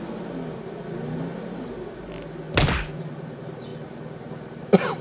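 Steady low hum inside the cabin of a Chevy Impala idling while parked, with one brief sharp noise about three seconds in.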